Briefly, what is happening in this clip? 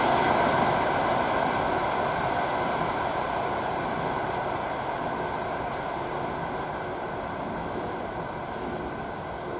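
Rumble of a passenger train's coaches rolling on the rails, fading steadily as the train pulls away.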